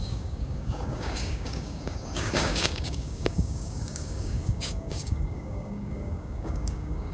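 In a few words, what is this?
hiss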